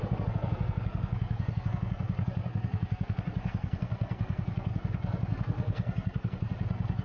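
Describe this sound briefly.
An engine running steadily close by, with a rapid, even low beat.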